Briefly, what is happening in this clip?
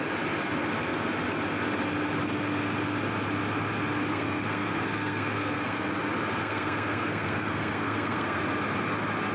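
Heavy-haul Volvo truck diesel engines running steadily under heavy load, hauling a multi-axle trailer with an over-dimensional load over a railway crossing.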